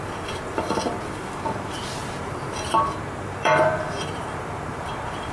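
Cast-iron brake rotor clinking against the hub and wheel studs as a re-drilled rotor is fitted over a 5-lug hub and turned by hand. A few faint ticks come about a second in, then two ringing metallic clinks about three and four seconds in, the second the loudest.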